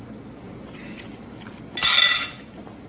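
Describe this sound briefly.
A metal fork clinking against a china dinner plate.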